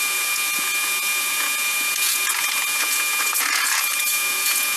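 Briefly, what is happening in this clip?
Clay bar and lubricant spray being worked by hand over a car's painted door panel.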